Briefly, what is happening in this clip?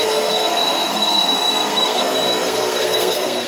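Upright bagless vacuum cleaner running steadily on carpet: a constant high motor whine over rushing airflow, the sound swelling and easing a little as it is pushed back and forth.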